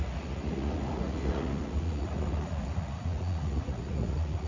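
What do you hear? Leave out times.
Embraer E190's twin GE CF34 turbofan engines at takeoff thrust during the takeoff roll, a steady low rumbling roar heard from a distance.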